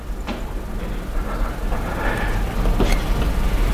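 Room tone of a talk venue: a steady low hum under a faint hiss, with a couple of faint clicks about half a second and three seconds in.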